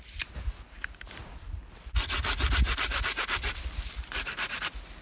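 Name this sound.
hand saw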